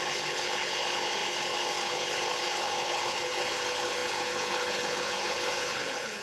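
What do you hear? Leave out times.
Handheld electric trim router spinning up to a steady high whine.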